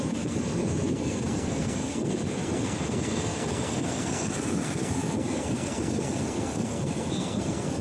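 Motorcycle engine running steadily at low road speed, heard from the rider's seat, a dense low rumble with road and air noise over it.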